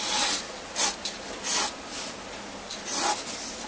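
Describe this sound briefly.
Wooden graphite pencil scratching across paper in short sketching strokes, a few at a time with quiet pauses between.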